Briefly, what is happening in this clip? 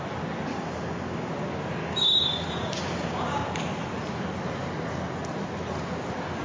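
Referee's whistle.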